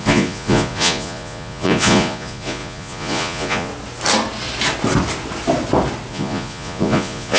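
Metal hand tools and bolts clinking and knocking as the bolts are taken out of a Ford 8N tractor's hydraulic lift top cover: irregular sharp clinks, the loudest about seven and a half seconds in.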